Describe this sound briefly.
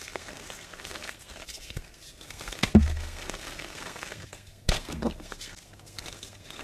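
Hands crushing and crumbling lumps of green reformed gym chalk: a steady dry crunching and crackling.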